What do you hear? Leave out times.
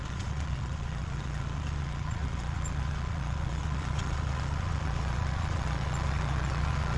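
Farm tractor engine running steadily under load as it pulls a ground-driven McCormick-Deering grain binder through oats, with the binder's mechanism clattering over it and occasional sharp clicks. It grows louder as the rig approaches.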